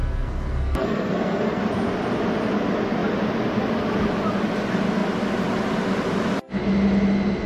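Passenger ropeway (aerial cable car) machinery running at the station: a steady mechanical hum and rumble as the cabin passes through the sheave wheels. The sound changes abruptly about half a second in and dips briefly near the end.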